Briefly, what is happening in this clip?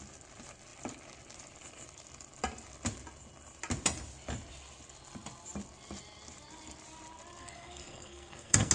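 Ground meat with diced potato and tomato sizzling in a metal pot while a plastic spoon stirs it, scraping and knocking against the pot's sides.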